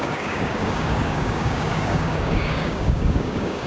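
Wind buffeting the microphone, a steady rushing noise with an uneven low rumble.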